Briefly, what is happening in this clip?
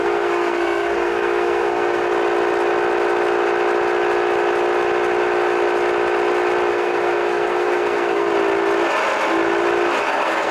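Small engine of a mini bike running under way with a steady high-pitched whine.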